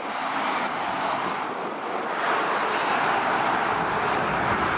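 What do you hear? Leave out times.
Road traffic passing.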